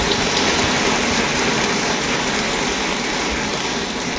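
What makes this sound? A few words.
applause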